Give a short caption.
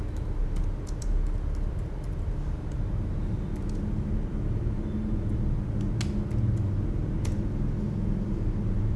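Computer keyboard typing.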